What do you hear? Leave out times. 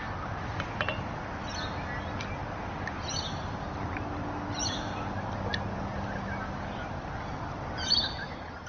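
Birds calling over a low, steady outdoor rumble: scattered short chirps.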